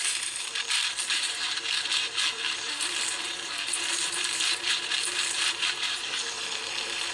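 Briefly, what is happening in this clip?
Lightsaber sound profile playing through a small bass speaker on a test board: a steady hum with a low tone and many small crackles.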